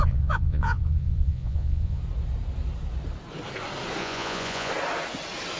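Automatic car wash heard from inside the car: water spray and cloth wash strips sweeping over the body and windows, over a loud low rumble that cuts off suddenly a little past halfway, after which a steady hiss of spray carries on. Three short rising squeaks come about half a second to half a second in.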